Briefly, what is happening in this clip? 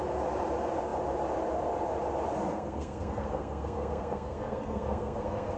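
Kawasaki Heavy Industries C151 metro train running at speed, heard from on board: a steady rumble of wheels on rail and running gear with some clickety-clack.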